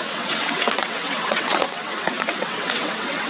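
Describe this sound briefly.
Rain falling, a steady hiss dotted with frequent sharp taps of drops hitting nearby surfaces.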